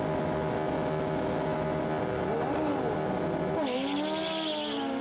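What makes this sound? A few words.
motorcycle engine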